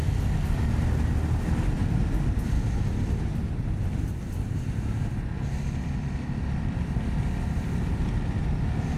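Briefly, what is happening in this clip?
Yamaha XT 600's single-cylinder four-stroke engine running on the road, mixed with a steady rush of wind noise.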